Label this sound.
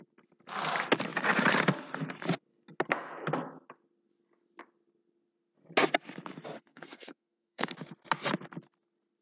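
scraping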